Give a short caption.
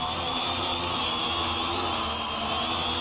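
X525 quadcopter's four electric motors and propellers whining as it hovers low, the pitch wavering with small throttle corrections.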